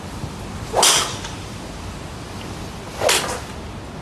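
Two golf shots: a club striking a ball off a practice mat, once about a second in and again near the end, with the first hit the louder.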